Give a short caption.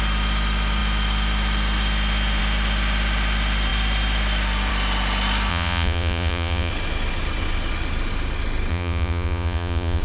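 Tractor engine running with a steady low hum.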